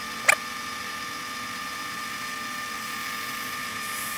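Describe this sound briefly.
Drill press running with a Forstner bit boring into a silicone rubber mold plate.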